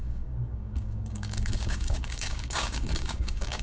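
Foil wrapper of a 2017 Topps Stadium Club trading card pack crinkling in the hands, a dense run of crackles starting about a second in and lasting until near the end.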